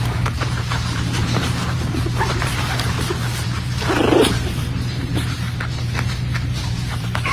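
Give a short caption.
Four-week-old puppies making small whimpers and yips.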